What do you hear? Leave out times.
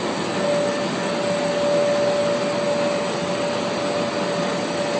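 Extrusion coating and laminating line running: a steady whirring machine noise with a constant mid-pitched whine.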